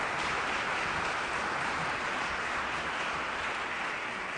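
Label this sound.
audience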